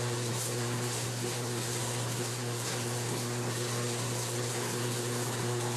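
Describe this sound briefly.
Straw-processing machine running steadily, its tined rotor spinning through loose straw: a constant low hum under a broad rushing noise.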